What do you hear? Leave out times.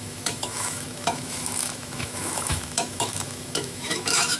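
Slotted metal spatula scraping and tapping against a stainless steel frying pan in irregular strokes, over the light sizzle of a pancake frying in oil.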